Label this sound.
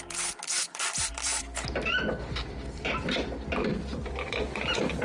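power driver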